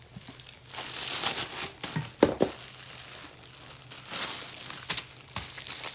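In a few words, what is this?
plastic bag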